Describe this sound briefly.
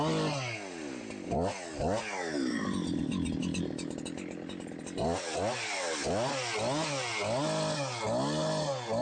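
A brand-new Husqvarna 372XP 70cc two-stroke chainsaw idles.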